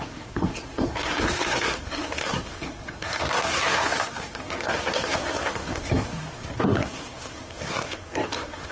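A crinkly tarp draped over a horse rustling and crackling in irregular bursts as it is pulled and smoothed over the horse's head and back, with a louder thump about six and a half seconds in.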